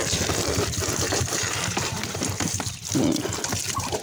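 Water splashing over Muscovy ducks and the bamboo slats of their cage while they are bathed, with scattered knocks and scuffs of the birds moving on the slats and one sharper knock a little past halfway.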